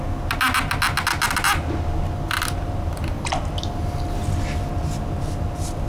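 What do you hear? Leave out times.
Strands of rattan cane being pulled and pushed by hand through a woven cane chair seat.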